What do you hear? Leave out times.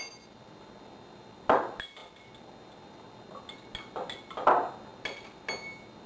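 Teaspoons clinking and ringing against small drinking glasses as sugar is added to the tea and stirred. The sharp clinks come in clusters.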